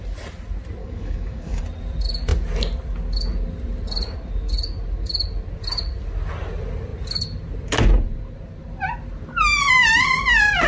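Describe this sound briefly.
A cricket chirping indoors.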